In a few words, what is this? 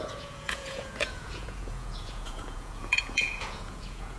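rooster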